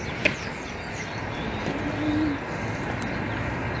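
A bird cooing once: a single low note about two seconds in, over a steady outdoor background hiss. There is a light click about half a second in.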